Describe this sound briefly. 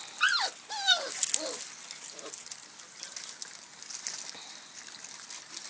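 Five-week-old puppies whining.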